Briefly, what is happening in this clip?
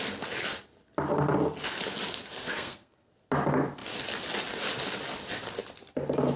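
Newspaper packing rustling and crinkling in several separate bursts as small clay cups are unwrapped and lifted out of a cardboard box.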